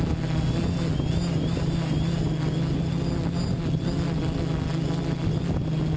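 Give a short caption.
Brushless electric motors and propellers of a quadcopter drone, heard from on board: a loud, steady buzzing hum.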